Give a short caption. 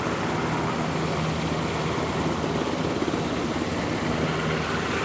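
UH-60J Black Hawk rescue helicopter hovering, its main rotor and twin turboshaft engines running steadily.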